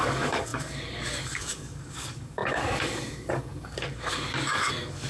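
Power cords rubbing and scraping across a wooden bench as they are handled, with a few light clicks and knocks as the plug goes into the soldering station.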